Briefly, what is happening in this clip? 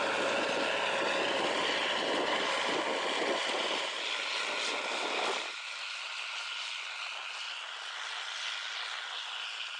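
An International Harvester 3588 2+2 tractor's turbocharged six-cylinder diesel running under load as it pulls a planter past.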